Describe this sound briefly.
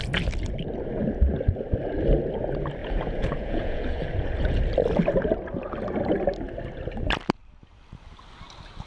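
Pool water sloshing and gurgling around a camera at and under the surface, muffled and rumbling while it is under.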